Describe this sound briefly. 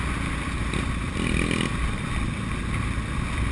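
Pitbike engine running and revving up and down over a rough dirt trail.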